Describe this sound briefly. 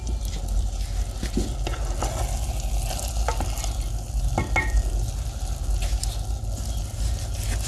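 A spoon stirring thick eggplant and tomato mixture in a metal pot over wood embers, the food sizzling, with small scrapes and ticks.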